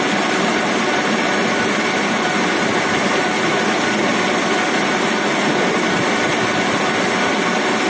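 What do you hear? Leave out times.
Victor lathe running.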